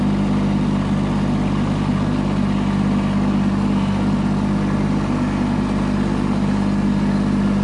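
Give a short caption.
Compact tractor engine running steadily while the tractor is driven, heard close from the operator's seat.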